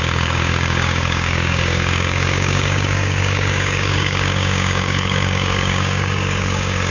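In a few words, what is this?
tractor engine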